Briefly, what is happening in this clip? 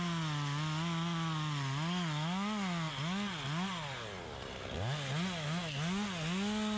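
Chainsaw cutting wood: the engine runs at high revs, its pitch wavering as the chain works through the cut.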